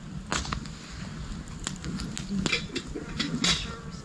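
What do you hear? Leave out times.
Wood campfire crackling.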